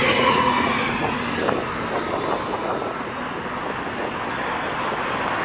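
Road traffic passing on a bridge: the tyre and engine noise of one vehicle fades away at the start, eases to a lull, and the next vehicle approaches near the end.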